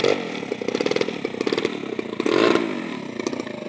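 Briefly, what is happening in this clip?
DLE 35cc single-cylinder two-stroke petrol engine of a large RC Corsair model running on the ground as the model taxis.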